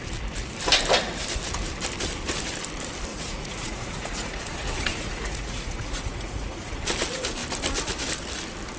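Wind rumbling on the microphone and the steady road noise of riding along a paved path, with short rattling clicks about a second in and again around seven seconds in.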